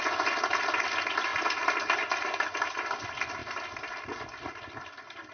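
Audience applauding, fading out gradually.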